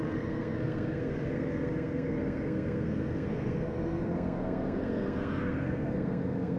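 Sport motorcycle engine running steadily at highway cruising speed, heard from on the bike, with the low rush of wind and road underneath. Its pitch rises slightly about four seconds in.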